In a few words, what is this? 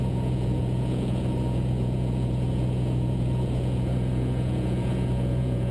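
aircraft engine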